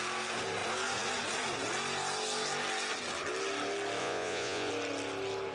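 Drag-racing mini pickup truck's engine accelerating hard off the line in a wheelstand. The pitch climbs and drops back a couple of times, as at gear changes.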